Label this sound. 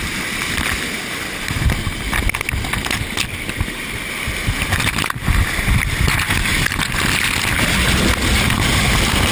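waterfall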